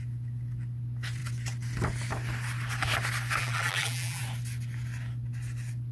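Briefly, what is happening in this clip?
Pages of a paperback book being handled and turned.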